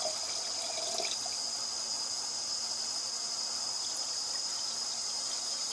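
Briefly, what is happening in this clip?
Used hydrochloric acid poured from a glass bottle into glass jars of processor pins, the liquid trickling and splashing onto the pins.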